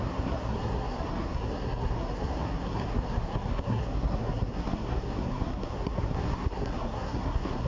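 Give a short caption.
Honda Varadero motorcycle riding at a steady road speed, heard mostly as wind rushing over the camera's microphone, with engine and tyre noise underneath. The noise stays even, with no gear changes or sudden sounds standing out.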